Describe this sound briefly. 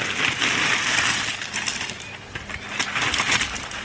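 Loose gravel being tipped and scraped into place under a shipping container's corner, the stones crunching and rattling irregularly.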